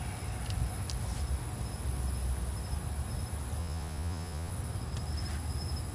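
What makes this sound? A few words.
cricket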